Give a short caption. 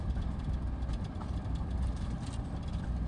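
Narrow-gauge diesel locomotive running under way, heard from inside the cab: a steady low engine rumble with many small knocks and rattles.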